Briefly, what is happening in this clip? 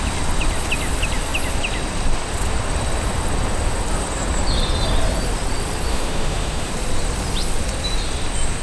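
Outdoor field ambience.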